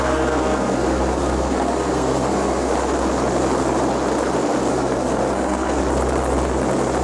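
Boat motor running steadily under way, a low hum with a broad hiss of water and wind over it.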